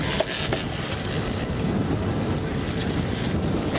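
Boat engine running as the boat backs down, under a steady rush of water and wind on the microphone, with a few short splashes in the first second as the hooked blue marlin thrashes at the surface.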